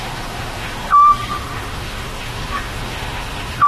Lachania, Rhodos, Griechenland - Lahania, Taverna Platanos and church square, Eurasian Scops Owl calling at night
Village center at night. The sound of water flowing from a well, and a Eurasian Scops Owl (Otus scops) calling in the bigger one of the Platana Trees at Taverna Platanos. Binaural recording. Artificial head microphone set up on the terasse. Microphone facing south east. Recorded with a Sound Devices 702 field recorder and a modified Crown - SASS setup incorporating two Sennheiser mkh 20 microphones.
Αποκεντρωμένη Διοίκηση Αιγαίου, Ελλάς, 22 October 2021